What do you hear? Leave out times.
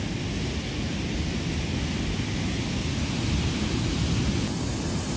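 Ocean surf breaking and washing up a sandy beach, with wind buffeting the microphone as a steady low rumble.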